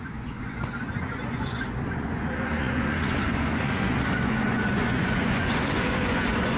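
A motor vehicle's engine rumble, faint at first and growing steadily louder over several seconds, with a few faint bird chirps at the start.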